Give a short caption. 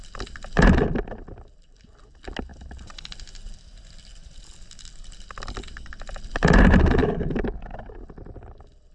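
Underwater sound picked up by a freediver's camera: a steady high crackling hiss of the sea.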